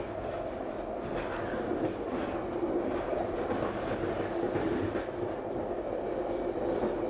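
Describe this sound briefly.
Electric train running along the line, heard from inside its rear cab: a steady rumble of wheels on rail under a humming tone.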